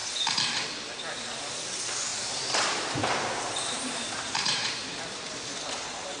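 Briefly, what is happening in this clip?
Electric 1/12-scale RC racing cars running laps: a steady hiss of motors and tyres.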